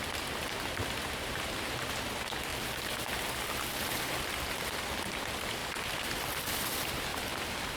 水上巷, 桃米里 Puli Township - raindrop
In the woods, raindrop
Zoom H2n MS+XY
24 March 2016, 09:47